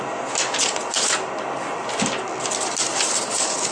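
Paper cue cards and a notepad being handled and flipped on a table: an irregular string of light rustles and taps over a steady hiss.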